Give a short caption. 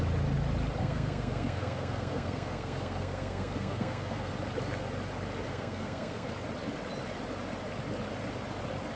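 Steady rush of flowing stream water.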